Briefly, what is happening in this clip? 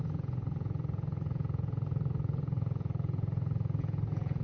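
Motorcycle engine running steadily on the move, with road and wind noise.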